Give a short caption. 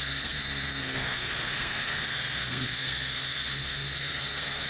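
Syma X1 quadcopter's four small brushed motors and propellers whining steadily in flight, the pitch wavering slightly with throttle, heard up close from a camera mounted on the craft, with uneven low rumbling under the whine.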